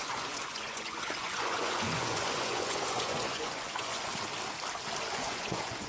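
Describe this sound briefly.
Water splashing and churning as a mass of catfish thrash in shallow water, with small scattered splashes throughout.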